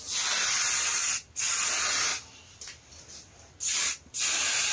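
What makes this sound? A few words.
spray can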